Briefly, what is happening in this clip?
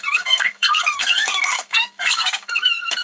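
Squeaky, high-pitched chattering that sounds like children's voices sped up, with quick bending chirps of pitch and a faint steady hum under it.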